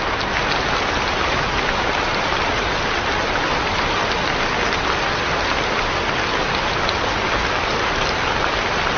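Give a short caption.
Steady rain falling on tree leaves: an even hiss of rainfall with scattered drop ticks, unchanging throughout.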